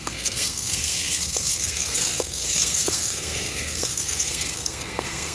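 Basil leaves and stems rustling and snapping as they are grabbed and picked by hand, over a steady faint high hiss.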